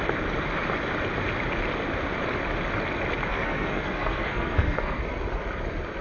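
Flash-flood water rushing steadily over a wadi bed, a constant even rush of churning, foaming muddy water. Light wind buffeting on the microphone comes in near the end.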